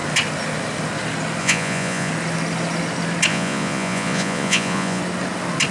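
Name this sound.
grackle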